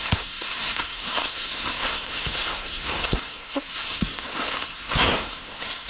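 A wooden stick beating a pile of fresh-cut green fodder on a plastic tarp: a sharp whack about once a second, with a steady rustle of the fodder between strikes.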